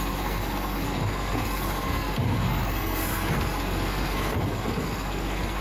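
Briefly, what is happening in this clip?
Side-loader garbage truck's diesel engine running steadily with a hydraulic whine as its automated arm grabs, lifts and tips wheelie bins.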